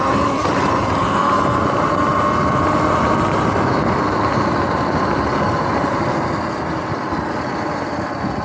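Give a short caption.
Sur-Ron electric dirt bike riding off-road: its motor whine rises and falls in pitch with speed over a rumble of tyres and wind.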